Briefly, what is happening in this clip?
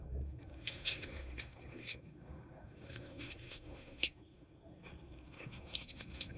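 Adhesive copper shielding foil being peeled off the back of a cracked Samsung Galaxy A30 display assembly. It crackles and tears in about five bursts, with short pauses between them.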